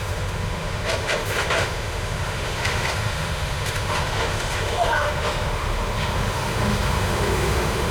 Taipei, Taiwan - The construction site
The construction site, Rode NT4+Zoom H4n
10 December 2011, ~11:00